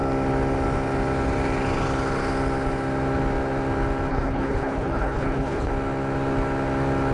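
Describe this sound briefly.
TVS XL100 moped's single-cylinder four-stroke engine running at full throttle at a steady pitch, cruising at about 55 km/h.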